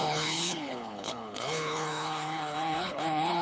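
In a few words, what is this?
RC buggy engine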